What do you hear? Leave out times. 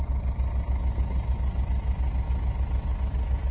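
Car engine running, heard from inside the cabin as a steady low rumble.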